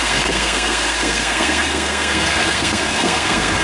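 Gold fountain firework spraying sparks with a steady hiss.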